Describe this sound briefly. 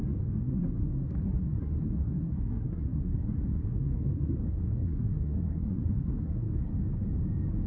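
Cabin noise of a Boeing 787-9 airliner on the ground: a steady, loud low rumble from the engines and cabin air.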